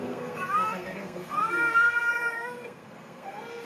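A baby fussing with two high whining cries: a short rising one just before a second in, then a longer held one around two seconds in.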